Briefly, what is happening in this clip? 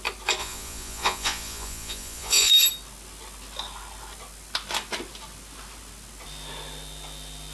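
CNC milling machine spindle running steadily with a 1 mm ball-nose end mill, a steady whine with several tones.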